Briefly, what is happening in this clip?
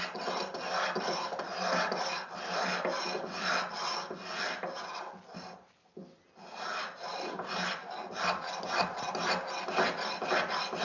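Veritas flat-bottom spokeshave shaving a wooden bench leg: a quick run of short rasping strokes.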